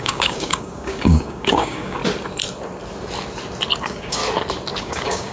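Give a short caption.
A person chewing and eating chicken biryani by hand: soft wet chewing with small crunches and smacks, many short clicks scattered throughout and a few louder knocks.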